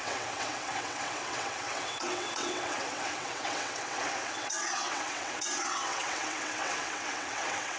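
Metal spatula stirring and scraping a wet mushroom-and-prawn mixture in an aluminium kadai, with a few sharp knocks of the spatula against the pan about two, four and a half and five and a half seconds in, over the steady sizzle of the frying pan.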